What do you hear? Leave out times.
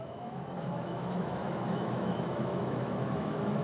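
Muse 3D CO2 laser engraver running a raster engraving job.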